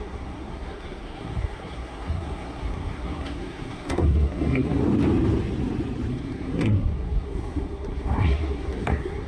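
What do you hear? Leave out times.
Doors of a Mercedes Sprinter's refrigerated cargo box being handled.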